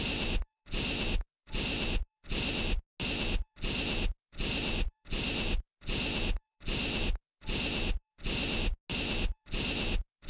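Trigger spray bottle spraying in quick, evenly spaced squirts, about three every two seconds. Each squirt is a short hiss that stops sharply.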